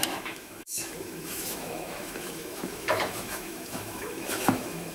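Wooden spoon stirring maize meal into cold water in an enamel bowl to make a paste for porridge: soft scraping with a few light knocks against the bowl. A louder knock comes right at the start.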